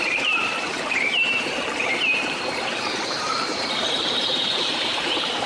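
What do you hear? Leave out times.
Steady trickle of running water with birds chirping in several short spells.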